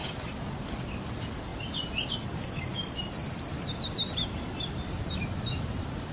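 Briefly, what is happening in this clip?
Woodland birdsong.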